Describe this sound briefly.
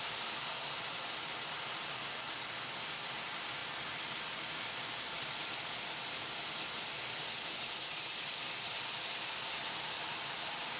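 12 kW fiber laser cutting head cutting 20 mm brass plate: a steady, high-pitched hiss of the assist-gas jet blowing through the cut.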